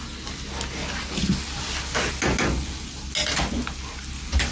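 Wooden spatula stirring browned ground meat in a skillet over a faint sizzle, with two pairs of sharp knocks of the spatula against the pan about halfway through and a second later.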